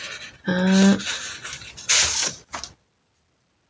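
Paper pages and card dividers rustling and shuffling as they are handled, with a short steady hum of a woman's voice about a second in; the sound cuts out to silence about three seconds in.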